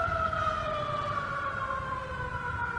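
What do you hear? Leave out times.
A siren wailing.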